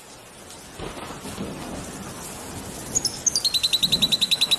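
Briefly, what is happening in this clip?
Rain with low rumbles of thunder, fading in and growing louder.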